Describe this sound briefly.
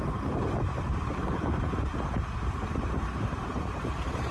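Wind buffeting the microphone of a moving two-wheeler, a steady low rushing that flutters unevenly, over the road and traffic noise of the ride.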